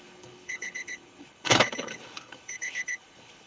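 Car dashboard warning chime beeping in quick bursts of four or five high beeps, about one burst a second, as the start button of a 2012 Nissan Murano is pressed. A single sharp click about one and a half seconds in.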